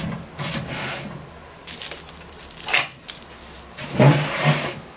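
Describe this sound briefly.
Hard plastic cover of a Bernina 1090 sewing machine being handled: knocks and clatters in several short bursts.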